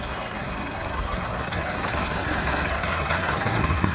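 Tractor engine running steadily with a fast low knock, swelling louder briefly near the end.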